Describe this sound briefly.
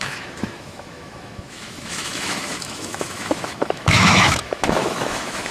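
Skis sliding and scraping over snow and a terrain-park box.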